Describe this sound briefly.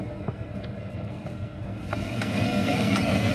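Chopped garlic frying in hot oil in a nonstick frying pan, sizzling steadily, with a wooden spatula stirring, scraping and tapping against the pan.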